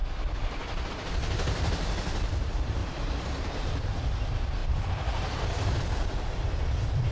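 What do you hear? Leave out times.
Freight locomotive's air horn sounding a steady chord as it approaches the grade crossing.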